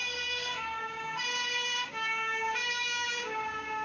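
Emergency vehicle siren sounding close by, alternating between two tones about every two-thirds of a second.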